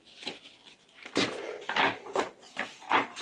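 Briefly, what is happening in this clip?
Pages of a thick textbook being turned quickly by hand.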